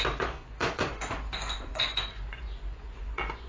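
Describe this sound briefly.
Dishes and cutlery clinking: a string of sharp clinks with a brief ring.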